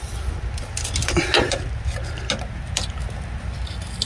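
A few faint clicks and scrapes, the loudest about one and a half seconds in, as a flat screwdriver is worked around the sleeve joint on a fryer's drain pipe to free it, over a low steady rumble.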